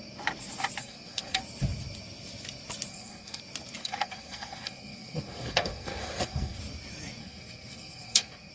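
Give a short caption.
Ratchet wrench clicking in short, irregular strokes as the 10 mm bolts holding the power steering rack's heat shield are worked loose.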